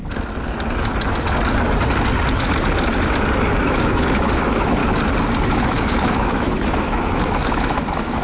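Mountain bike rolling fast down a rocky dirt trail: steady tyre noise on dirt and stones with many small clicks and rattles from the bike, and wind buffeting the microphone.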